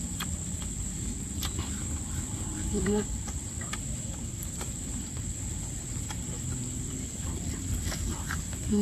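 A woman eating cooked grasshoppers, making two short closed-mouth 'mm' hums while chewing, about three seconds in and again near nine seconds, with faint small clicks of chewing between. A steady thin high insect-like tone sits underneath.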